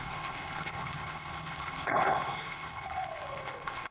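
Egg omelette frying in ghee in a flat pan: a steady sizzle, with one sharp knock that rings briefly about two seconds in.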